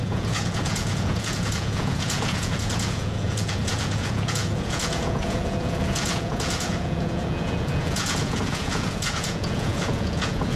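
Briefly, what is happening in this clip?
Volvo B7R city bus heard from inside the cabin while driving: the diesel engine runs with a steady low drone, over road noise and clicking, rattling cabin fittings.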